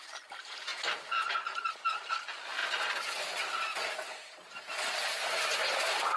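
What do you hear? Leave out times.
A large box being lifted and dragged across the metal boat.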